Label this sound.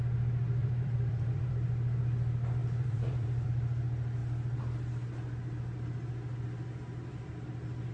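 elevator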